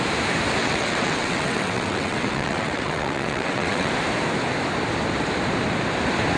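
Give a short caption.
Ocean surf breaking and washing up onto a sand beach: a steady rush of water that rises and falls slightly as the waves come in.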